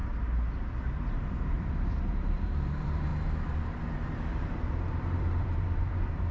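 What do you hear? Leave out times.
Car driving along a city street: a steady low rumble of engine and road noise that holds even throughout.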